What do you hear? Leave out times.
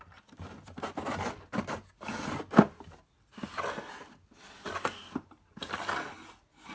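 Small wooden drawers of a watchmaker's tool chest being slid open and shut one after another, wood scraping on wood with an occasional sharper knock.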